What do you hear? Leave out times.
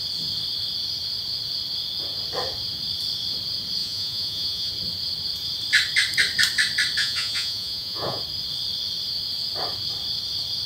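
Steady high chirring of crickets.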